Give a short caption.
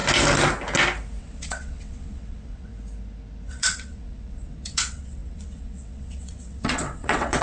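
Plastic ballpoint pens clicking and clattering against each other and the tabletop as they are slid and sorted by hand, with some rustling of their clear plastic wrappers. Busy and irregular for the first two-thirds.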